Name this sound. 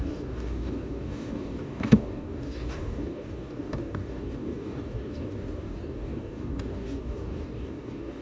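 card pack wrapper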